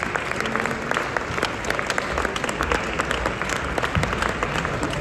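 Audience applauding, a dense patter of clapping that dies down a little near the end.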